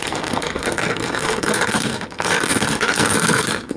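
Peanut M&Ms poured from a bag into a glass gumball machine globe: a dense rattle of hard candies clicking against the glass and each other, with the plastic bag crinkling. The rattle is heaviest from about halfway through until just before the end.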